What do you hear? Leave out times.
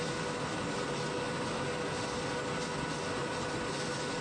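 Train running steadily.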